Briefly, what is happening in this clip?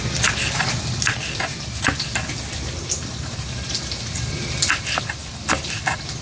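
Kitchen knife slicing a green chili pepper on a wooden cutting board.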